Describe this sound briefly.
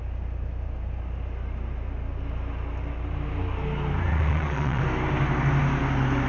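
A steady low hum inside a recovery truck's cab.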